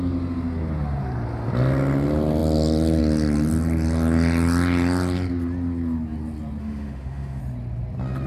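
Rally car engine revving hard about one and a half seconds in, holding high revs for a few seconds, then easing off and fading about five and a half seconds in, over a steady low engine hum.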